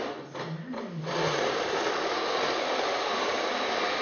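Heng Long 1/16 RC M41 Walker Bulldog tank driving: a steady, rasping mechanical whir from its electric drive and tracks, which dips briefly about half a second in and then runs on evenly.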